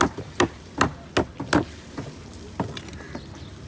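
Knife chopping through raw fish onto a wooden chopping block: five sharp chops about two to three a second, then a couple of lighter ones, stopping about three seconds in.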